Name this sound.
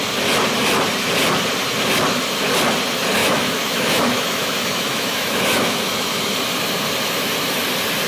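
jet engine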